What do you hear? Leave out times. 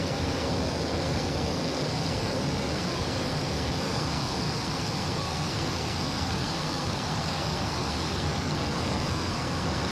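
Single-engine propeller aircraft's engine and propeller running steadily, heard loud from inside the cockpit, with a steady high-pitched tone riding on top.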